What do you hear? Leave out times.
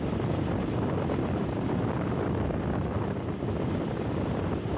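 Motorcycle ride at road speed: steady wind rush over the microphone mixed with the engine running.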